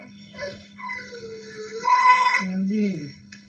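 A baby's long, high-pitched squealing cry starting about half a second in, held for over a second, then breaking into a lower voice that falls in pitch.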